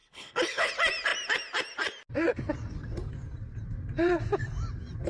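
High-pitched laughter in a quick run of short bursts for about two seconds, followed by a low steady hum with a couple of brief voice sounds.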